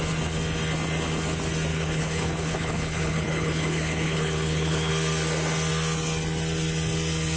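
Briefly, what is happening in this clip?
Speedboat engine running at a steady pitch, heard from on board, over the rush of water against the hull.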